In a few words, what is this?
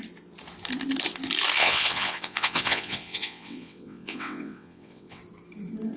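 foil wrapper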